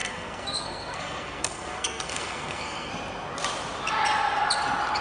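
Badminton rally: sharp racket-on-shuttlecock hits, two in quick succession just before halfway and another a little later. From about four seconds in comes a louder held call or shout.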